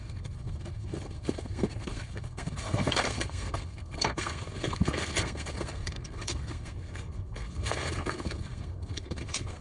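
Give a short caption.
A backpack being packed and strapped up by hand: fabric rustling and shifting, with irregular sharp clicks and knocks from straps, buckles and gear going in.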